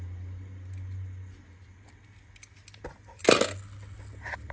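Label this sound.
toy car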